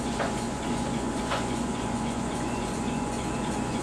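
Steady low background hum with a few faint light clicks of a spoon against the plastic tub and glass while dolloping whipped topping.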